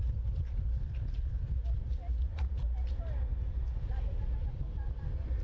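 Wind rumbling on the microphone of a camera riding on a moving bicycle: a loud, steady low rumble, with a couple of faint clicks.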